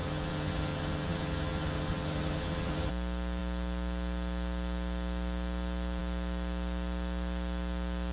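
Steady electrical hum: a constant low buzz made of many even tones, unchanging throughout, typical of mains hum on an audio line.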